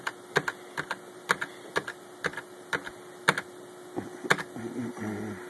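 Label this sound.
computer keyboard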